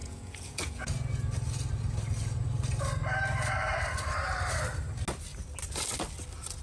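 A rooster crows once, starting about two and a half seconds in and lasting about a second and a half, with a few sharp knocks before and after it.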